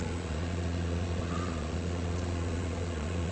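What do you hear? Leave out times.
Steady low hum of an idling truck's engine, heard inside the sleeper cab, unchanging throughout.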